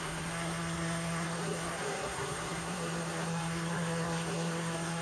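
Jet airliner cabin noise while taxiing: a steady rush of engine and ventilation noise with a low, steady hum.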